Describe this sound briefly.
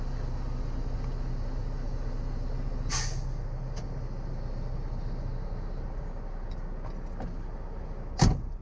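Semi-truck diesel engine idling steadily.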